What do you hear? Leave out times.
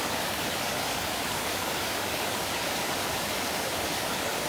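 Small mountain waterfall cascading over mossy boulders.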